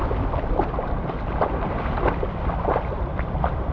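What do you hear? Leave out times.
Wind buffeting the camera microphone over the wash of surf.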